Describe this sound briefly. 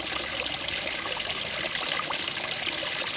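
Small garden pond waterfall: water spilling over a stone lip and splashing steadily into the pond below.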